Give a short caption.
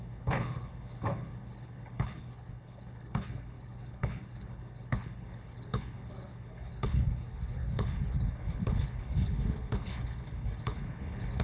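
Basketball dribbled on a concrete court.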